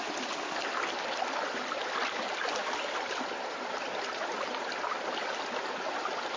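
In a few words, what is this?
stream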